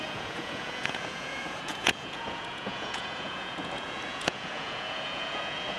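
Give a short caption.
Northern Class 323 electric multiple unit pulling away, its traction motors giving a whine that rises slowly in pitch as it accelerates, over a steady rumble of wheels on rail, with a few sharp clicks.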